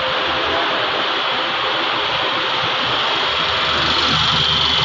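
A 2014 Honda Accord's engine idling steadily after a CVT fluid and filter change. It gets a little louder, with more hiss, from about four seconds in.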